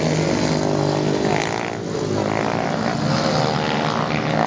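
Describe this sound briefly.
Several racing motorcycle engines running together on a beach sand track.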